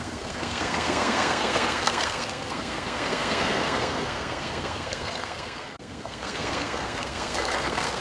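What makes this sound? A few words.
water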